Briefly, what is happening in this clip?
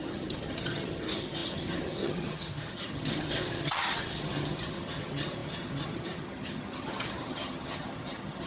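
A Shih Tzu and a corgi play-fighting.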